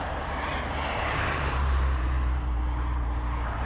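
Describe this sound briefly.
Road traffic passing close by, car after car, each one's tyre and engine noise swelling and fading.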